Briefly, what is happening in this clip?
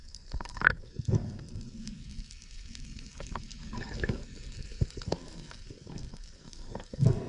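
Underwater sound picked up by a diving camera: a low, steady water rush with irregular sharp clicks and knocks scattered through it.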